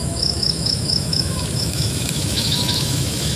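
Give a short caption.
Insects chirping in short, rapid pulsed trills, repeating again and again over a steady low background, with a few faint clicks.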